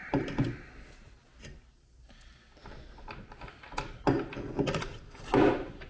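Aluminium adjustable table leg being fitted into its surface-mount base: a short rustle, then a few sharp metallic knocks and clicks as the column is worked into the socket. The loudest knock comes about five and a half seconds in.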